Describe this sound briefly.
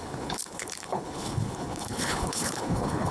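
Utility knife cutting Flashband foil-faced bitumen tape along a steel rule, and the rule being handled and lifted.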